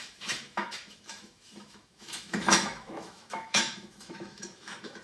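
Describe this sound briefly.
Irregular metallic clinks and knocks from a brake caliper, its mounting bolt and hand tools being handled against the wheel hub.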